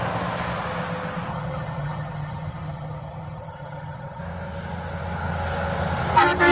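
Heavy trucks running past on a motorway, their engine and tyre noise fading and then building again. About six seconds in, a truck's air horn sounds one short blast of about half a second.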